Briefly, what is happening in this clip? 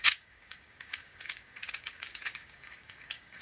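Small hard-plastic clicks and taps of a thumb screw being pushed through and threaded into a GoPro's mounting fingers on a plastic handlebar mount.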